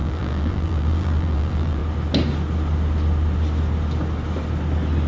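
A steady low hum with a single sharp knock a little over two seconds in, a cane tip or foot landing on the wooden practice stairs during a cane-assisted descent.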